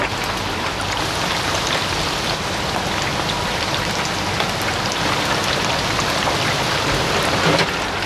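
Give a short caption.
Tempura sizzling in the hot oil of a commercial deep fryer, a steady dense hiss.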